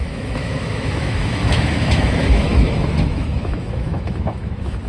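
Wind buffeting the microphone: a gusty low rumble throughout, with a hiss that swells and fades in the middle.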